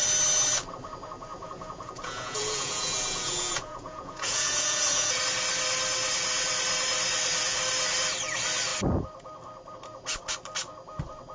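A small power tool running steadily, with three bursts of loud, high hissing noise, the last and longest about five seconds, cutting off about nine seconds in.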